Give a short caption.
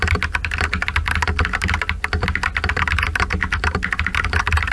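Fast continuous typing on a GammaKay LK67 plastic-case mechanical keyboard fitted with Feker Panda tactile switches.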